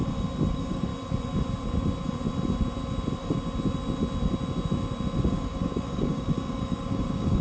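Wind buffeting the microphone: an uneven low rumble that flutters irregularly, with a faint steady hum higher up.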